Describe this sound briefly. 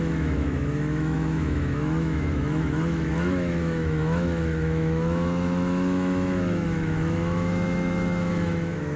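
Snowmobile engine running under throttle.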